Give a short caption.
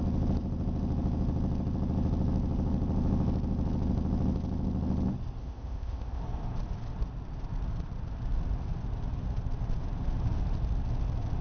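Motorcycle with loud exhaust pipes running at highway speed.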